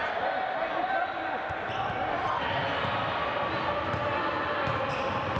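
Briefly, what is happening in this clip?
Basketballs bouncing on a hardwood gym floor during a full-court scrimmage, with indistinct players' voices and calls in a large gym.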